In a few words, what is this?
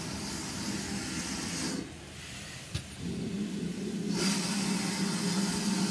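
steam locomotive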